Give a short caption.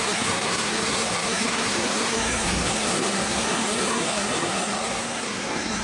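Steady outdoor rushing noise.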